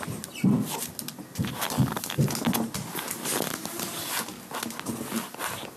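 Pet rabbit moving about its wire cage: irregular light taps, clicks and rustling.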